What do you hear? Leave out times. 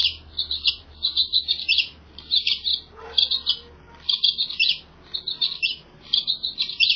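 House finch begging chirps at the nest.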